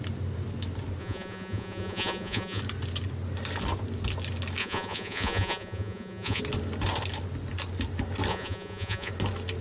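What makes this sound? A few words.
pick prying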